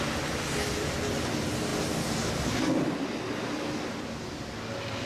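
Chairlift running: a steady mechanical rumble and hiss with a few faint steady tones, which drops sharply in level just before the end.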